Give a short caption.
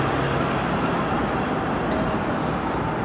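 Road traffic passing on a town street: tyre and engine noise from cars.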